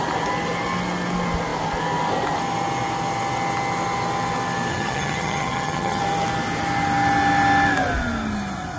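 A 1980 Electrolux Olympia 1 canister vacuum running with a steady whine. About seven and a half seconds in its pitch falls away and the sound fades as the motor spins down.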